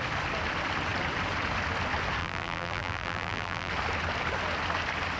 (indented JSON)
{
  "title": "Powiśle, Warszawa, Pologne - Fontanna Mariensztacka",
  "date": "2013-08-15 16:52:00",
  "description": "Fontanna Mariensztacka, Ulica Marjensztat, Garbarska, Warszawa",
  "latitude": "52.25",
  "longitude": "21.02",
  "altitude": "89",
  "timezone": "Europe/Warsaw"
}